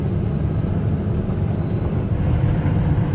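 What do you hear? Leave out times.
Lockwood potato harvester running close by, its conveyor webs carrying crop in a loud, even noise with a faint steady hum.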